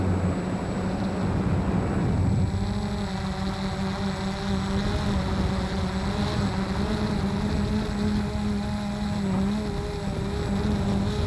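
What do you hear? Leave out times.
Walkera QR X350 Pro quadcopter's brushless motors and propellers humming steadily in flight, heard close up from the camera on the drone.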